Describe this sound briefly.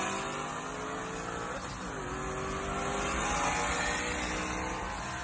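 Ford Mustang S550 engine heard from inside the car, cruising at a steady drone.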